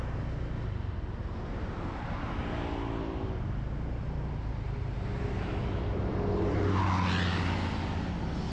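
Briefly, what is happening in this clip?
Motorcycle engine running steadily while riding along at speed, with wind and road noise on the microphone.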